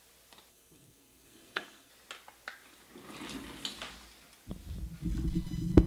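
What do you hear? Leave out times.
Scattered light clicks and taps.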